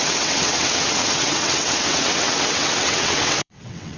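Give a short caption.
Heavy tropical downpour: a loud, steady hiss of rain.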